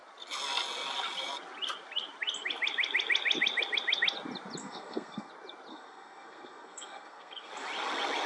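Wild birds chirping, with one rapid trill of short descending notes about two and a half to four and a half seconds in. A steady hiss swells briefly about half a second in and again for the last two seconds.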